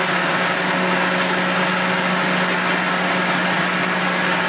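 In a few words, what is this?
blender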